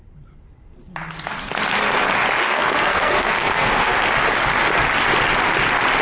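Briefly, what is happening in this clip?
Hush after the final note of the piece.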